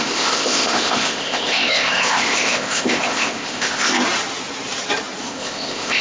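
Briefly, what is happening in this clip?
A domestic cat meowing faintly a few times, over soft rustling and handling of fabric chair webbing being wrapped around the seat frame of a stick chair.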